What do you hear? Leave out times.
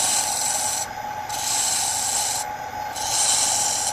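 A wood lathe runs with a steady hum while a hand-held turning tool cuts grooves into the spinning wood blank, a hissing scrape with each pass.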